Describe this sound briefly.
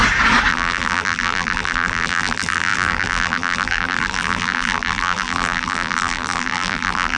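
A large flock of ducks quacking continuously, many birds calling over one another in a steady din.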